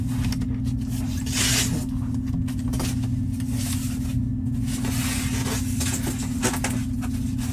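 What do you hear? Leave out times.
Cardboard box and packaging being handled and slid apart, with scraping and rustling in scattered bursts, over a steady low hum.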